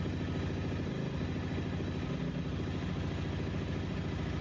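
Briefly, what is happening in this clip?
Fire-damaged MRF pit bike's single-cylinder four-stroke engine running, its pitch rising and falling.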